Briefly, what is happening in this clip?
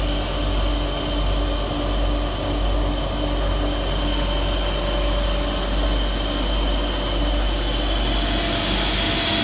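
Recycling separator machine running steadily as it sorts copper from PVC regrind: a continuous machine hum and rush with a steady low tone.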